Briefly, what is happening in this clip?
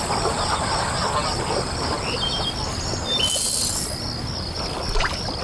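Marsh ambience: ducks calling over a steady, evenly pulsing high-pitched chorus.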